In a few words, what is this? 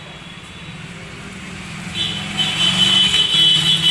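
motor vehicle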